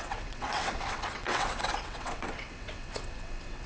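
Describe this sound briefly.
A person chewing a crispy breaded fried chicken finger close to the microphone.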